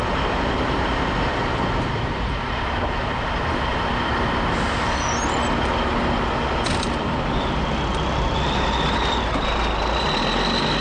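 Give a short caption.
Peterbilt 362 cabover semi-truck's engine running steadily under way, with road noise and a few short clicks.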